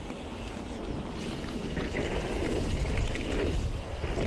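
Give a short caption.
Mountain bike riding over dirt: steady tyre and wind noise with scattered rattles and knocks.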